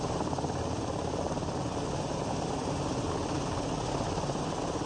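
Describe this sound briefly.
Helicopter hovering overhead with a load slung on a long line, its rotor and engine noise loud and steady.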